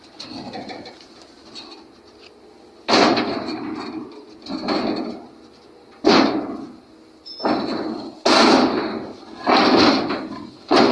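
Concrete pipes knocking and scraping against steel bars and each other as they are rolled off a truck bed: about seven sharp knocks from three seconds in, each trailing off over about a second.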